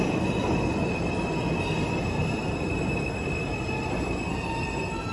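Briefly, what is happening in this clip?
New York City Subway F train pulling into a station and slowing to a stop: a steady rumble of wheels on rail that slowly fades.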